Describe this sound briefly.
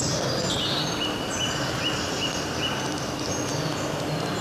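Spring woodland birdsong: several songbirds singing high, trilled phrases over and over.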